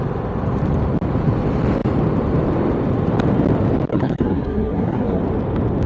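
Motorcycle riding along at speed: a steady low rumble of wind and engine on the rider's microphone.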